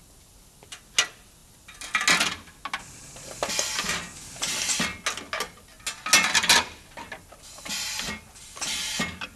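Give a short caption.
Parts of a Grass ZBox metal drawer being fitted together by hand on an assembly jig: sharp clicks, knocks and sliding or scraping of the metal drawer sides and panels, in irregular bursts with pauses between.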